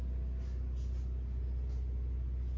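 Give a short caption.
Steady low drone of the trailer's onboard machinery running, a deep continuous hum.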